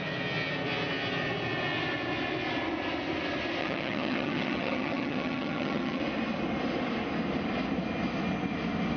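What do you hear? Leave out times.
Twin-engine jet airliner climbing out after take-off, its engines giving a loud, steady roar with high whining tones that slowly fall in pitch as it flies away.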